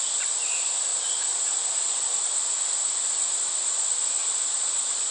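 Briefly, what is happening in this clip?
Steady high-pitched drone of crickets and other insects.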